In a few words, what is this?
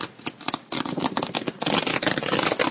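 fireworks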